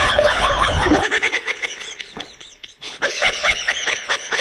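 Laughter, dense for about the first second, then thinner high-pitched snickering and squeals over quick clicking.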